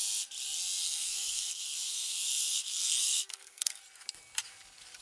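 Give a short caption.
Vintage electric sewing machine stitching steadily in quick runs, with two brief stops, as quilt squares are fed through one after another.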